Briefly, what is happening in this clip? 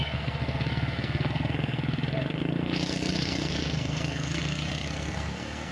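Diesel engine of a Cat 305.5E2 mini excavator running steadily as it digs and dumps soil.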